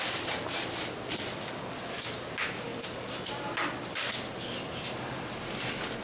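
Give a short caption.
Irregular rustling and light crackling, made up of many short, uneven clicks: flower stems and leaves being handled and pushed into floral foam.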